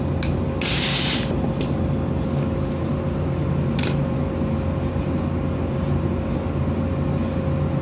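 Small hand-tool noises over a steady background hum: a click and a short scrape about half a second in as pliers work the yellow wire, then a few light ticks, one near the middle, as a screwdriver tightens the wire into the timer's terminal.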